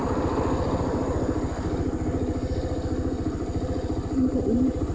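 Motorcycle engine running steadily at an even rate, heard from the pillion seat.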